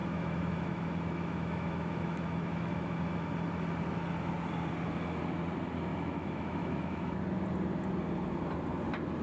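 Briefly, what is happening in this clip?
Steady drone of machinery on the airport apron beside a parked airliner.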